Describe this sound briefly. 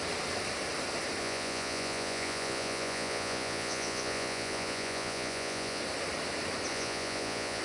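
River water rushing steadily.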